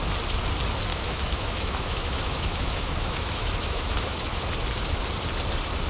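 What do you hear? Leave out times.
Steady rain falling, a recorded rain ambience, with a few sharp ticks scattered through it.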